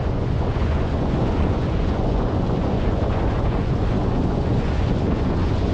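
Steady, loud wind buffeting the microphone, over water rushing along the hull of a Farr 280 sportsboat under sail.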